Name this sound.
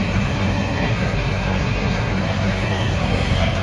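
backhoe engine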